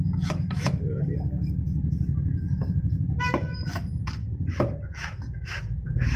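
Knife strokes on a wooden chopping block, sharp irregular strikes as Indian mackerel are cut, over a steady low hum. A brief horn-like toot sounds about halfway through.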